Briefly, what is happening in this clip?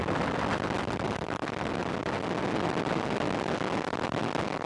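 Proton-M rocket's first-stage engines firing on the pad after ignition: a steady, dense rocket roar with fine crackle as thrust builds toward liftoff.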